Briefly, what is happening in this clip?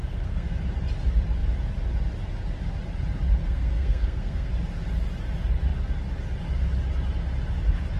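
Distant John Deere tractor pulling a soybean planter across a wheat-stubble field: a low, uneven rumble that surges irregularly.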